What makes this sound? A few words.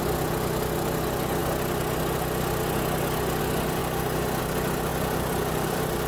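generator engine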